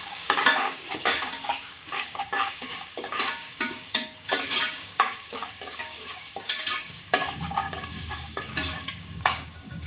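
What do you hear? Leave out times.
Slotted metal ladle stirring and scraping in an aluminium pressure cooker with irregular clinks, while oil sizzles around curry leaves, ginger and spice powder.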